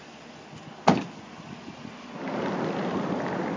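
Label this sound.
truck engine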